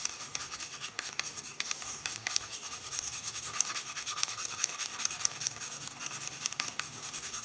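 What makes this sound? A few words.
pencil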